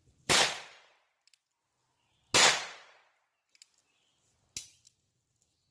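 Ruger Wrangler .22 LR single-action revolver firing .22 shot shells: two loud shots about two seconds apart, then a third, quieter crack about five seconds in. A light click comes before the second and third reports, typical of the hammer being cocked for each shot.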